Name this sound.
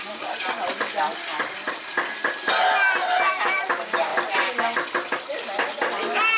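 knife chopping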